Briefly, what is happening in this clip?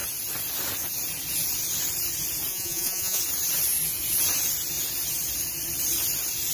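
Compressed-air paint spray gun hissing steadily as it lays a coat of transparent red paint on a car panel.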